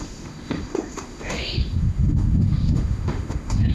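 Quick footsteps of a child running on concrete, short sharp taps, with wind rumbling on the microphone that grows stronger from about halfway.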